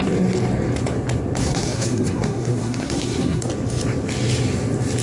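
Scattered soft rustles and light clicks of Bible pages being turned to find a passage, over a steady low room hum.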